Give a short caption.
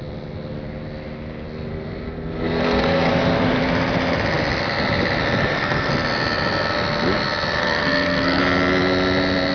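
Motorcycle engine running while riding along a road, its pitch rising and falling with speed.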